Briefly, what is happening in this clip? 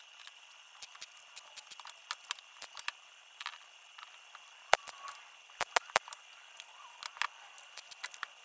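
Thin 24-gauge sheet-metal pieces clinking, tapping and scraping against a metal table as they are handled and fitted together, with many sharp irregular clicks and a steady high whine underneath.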